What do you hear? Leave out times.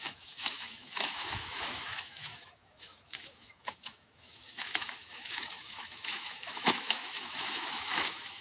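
Leafy green fodder stalks being cut by hand, rustling and snapping with irregular sharp cracks and swishes.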